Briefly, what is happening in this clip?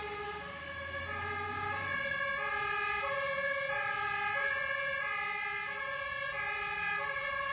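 Fire engine's two-tone horn (German Martinshorn) sounding as the truck drives off.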